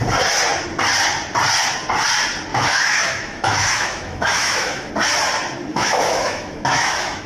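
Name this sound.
sponge scrubbing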